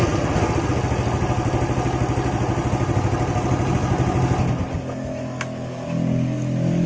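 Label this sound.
motorcycle engine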